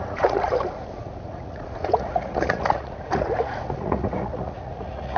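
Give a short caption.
Water gurgling and splashing lightly around a kayak, with wind on the microphone and scattered light clicks and knocks of fishing gear, while a hooked bass is being brought in.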